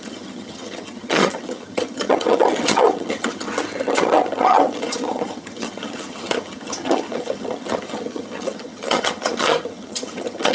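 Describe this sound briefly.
Plastic clicks, knocks and rubbing as a replacement side pad is pushed and worked into place on a Ninebot One electric unicycle's plastic shell, its tabs being seated.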